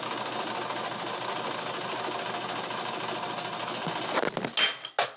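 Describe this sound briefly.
A domestic electric sewing machine runs steadily, stitching.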